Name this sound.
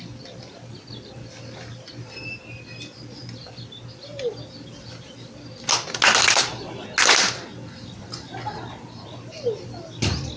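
hand claps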